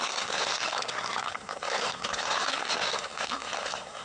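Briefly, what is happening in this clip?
Thin plastic courier mailer bag crinkling and rustling as hands pull it open and rummage inside, in irregular louder and softer crackles.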